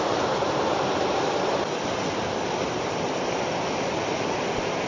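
Steady rushing of a wide river running over shallow stony rapids, a little softer from about two seconds in.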